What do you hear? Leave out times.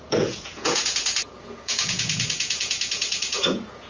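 A stainless steel pot knocks down onto a gas hob's grate.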